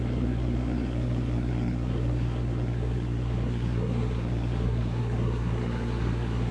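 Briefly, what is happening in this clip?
Radial-engine biplane in flight: the engine and propeller drone steadily at an even pitch.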